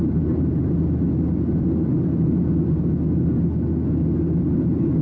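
Steady low drone of a Boeing 737-800 in flight as heard inside the passenger cabin: its CFM56 jet engines and the airflow over the fuselage, with no change in pitch or level.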